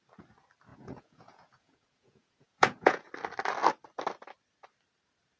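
Parcel packaging being unwrapped by hand: irregular crinkling, rustling and tearing. A louder flurry about two and a half seconds in opens with a couple of sharp cracks.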